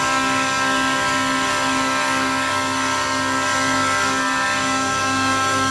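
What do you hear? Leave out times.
Tongan TA845 hydraulic clamp carrier running as its clamp beds rotate: a steady mechanical hum and whine of several held tones.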